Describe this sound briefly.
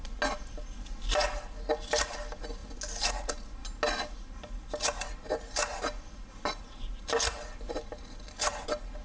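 Chef's knife chopping peppers on a wooden cutting board.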